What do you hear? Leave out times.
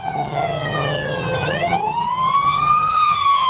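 1970 Pierce Dash fire engine's engine running as the truck pulls out of the bay.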